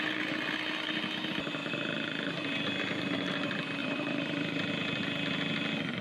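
Electric hand mixer running steadily, its twin wire beaters whisking egg whites and sugar into foam in a bowl; the motor is switched off and begins to wind down near the end.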